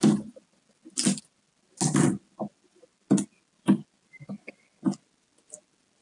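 Paper strips being handled and pressed onto a sheet of paper with a glue stick: about six short, irregular taps and rustles with quiet gaps between them.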